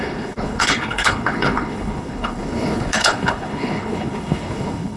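A few light metal clicks and clinks as a chuck and small rotary table are handled on a pillar drill's cast-iron table while the workpiece is adjusted under the cutter. They are scattered, with a cluster around a second in and another around three seconds in. The drill itself is not running.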